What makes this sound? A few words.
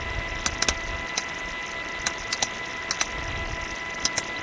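computer mouse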